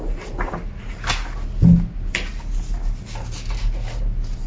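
Tarot cards being handled and shuffled by hand: a few scattered soft taps and slaps of card stock, the loudest about two seconds in.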